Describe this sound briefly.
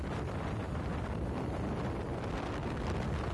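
Steady wind buffeting the microphone on a moving vehicle, over a constant rush of road and vehicle noise.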